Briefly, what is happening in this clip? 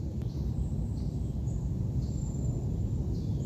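Small birds chirping in short repeated calls over a steady low outdoor rumble.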